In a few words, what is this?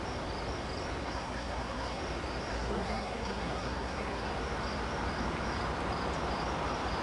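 insect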